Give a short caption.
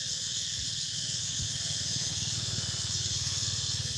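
A steady, high-pitched chorus of insects buzzing without a break.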